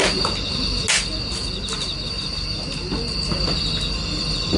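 Crickets trilling steadily at a high pitch, with two sharp clicks about a second apart near the start.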